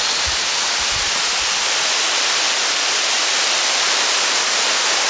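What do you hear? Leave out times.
Waterfall cascading over rocks into a pool: a loud, steady rush of falling water, recorded through a shotgun microphone.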